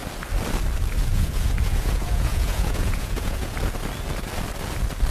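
Wind buffeting the camera microphone: a low, uneven rumble that gets stronger about half a second in.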